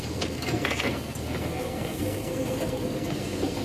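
Engine of an open safari game-drive vehicle running steadily as it drives along a dirt track.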